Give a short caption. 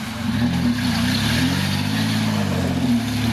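Off-road 4x4's engine revving up and down as it works through a mud pit, the pitch rising and falling several times.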